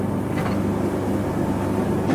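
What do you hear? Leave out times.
Irregular sharp metallic clinks and knocks of tools and torque converter parts being handled, over a steady machine hum.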